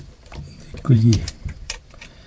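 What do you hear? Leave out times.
Scattered light clicks and ticks of a screwdriver and hose clamps being worked by hand.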